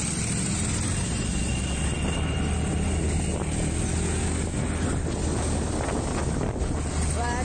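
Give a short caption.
Small motor scooter engines running on the move, a steady low drone with road and wind noise, heard from the back of a riding scooter.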